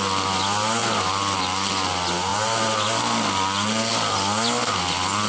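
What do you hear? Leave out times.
Petrol grass trimmer running fast while cutting grass, its engine note wavering up and down as it works.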